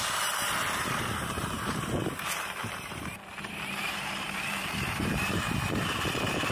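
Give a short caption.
Plastic toy double-decker bus pushed by hand along a concrete ledge, its plastic wheels rolling with an uneven low rumble, and a wavering high whine that rises and falls throughout.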